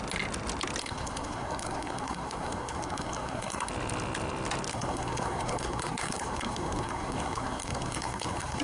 Soundscapes > Nature
The crackling of a frozen river. The crackling of ice.
crackling, frozen, ice, river